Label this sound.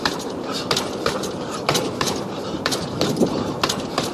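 punching bag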